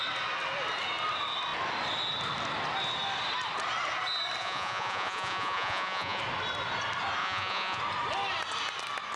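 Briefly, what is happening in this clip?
Indoor volleyball play in a large hall: a steady din of many players and spectators talking and calling out, with volleyballs being struck and bouncing on the court. Short high-pitched squeaks come and go throughout.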